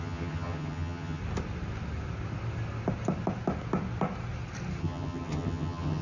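Six quick, sharp metallic taps in just over a second, from a small tool knocking on a metal watch bracelet's link pin while links are taken out to shorten the strap.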